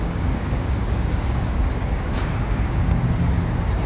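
Steady road traffic noise, mostly a low rumble.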